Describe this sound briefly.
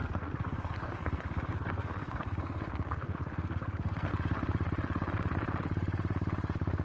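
A vehicle engine running close by, repeatedly revving up and easing off, as when pulling away and changing gear.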